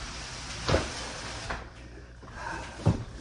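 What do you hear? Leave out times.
Large cardboard box holding an exercise bike being pushed and slid across a laminate floor.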